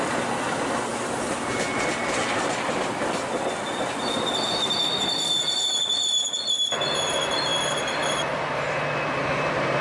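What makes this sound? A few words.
commuter train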